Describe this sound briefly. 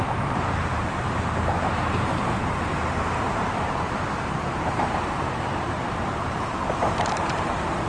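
Road traffic on a busy multi-lane city street: a steady rush of cars and SUVs passing, with a low engine hum underneath.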